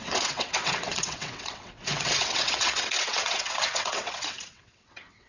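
Crinkling and rustling of a Marabou Non Stop candy bag as fingers rummage inside it for a sugar-coated chocolate, in two spells with a brief pause about two seconds in, stopping shortly before the end.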